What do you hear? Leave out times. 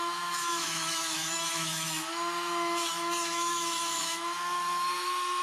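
A high-speed handheld rotary tool with a cutting wheel runs steadily, grinding through a seized brass shower-valve bonnet nut to cut it off. Its whine dips briefly in pitch several times as the wheel bites into the metal, over a constant grinding hiss.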